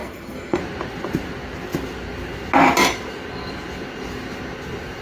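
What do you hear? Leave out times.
Aluminium tube cake pan clinking against a ceramic plate while a cake is unmoulded from it: a few light clicks.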